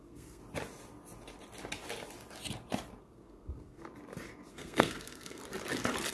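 Light handling of a small cardboard accessory box, with scattered soft taps and knocks. A sharper knock about five seconds in, followed by the crinkling of a plastic bag as the wrapped laptop charger is drawn out of the box.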